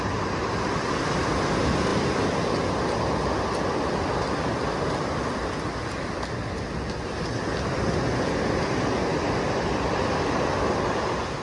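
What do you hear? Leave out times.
Small waves breaking and washing up a sandy beach.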